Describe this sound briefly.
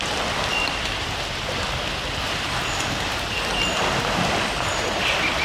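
Steady rain falling, with birds chirping over it.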